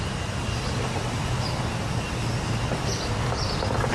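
Outdoor ambience: a steady low rumble with faint high chirps now and then, and a few light ticks near the end.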